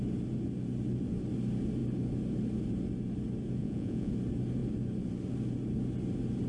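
Boat engine running at a steady speed with the boat underway, its even low drone mixed with wind and water rush.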